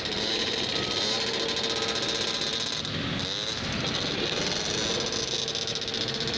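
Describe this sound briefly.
Small youth ATV engine running under throttle, its pitch rising and falling a few times as the rider works the throttle.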